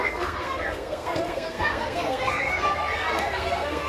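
A crowd of schoolchildren chattering and calling out all at once as they run about playing.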